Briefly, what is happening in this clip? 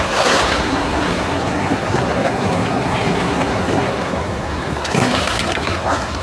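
Small waves washing faintly onto a rocky, pebbly shore on a flat sea.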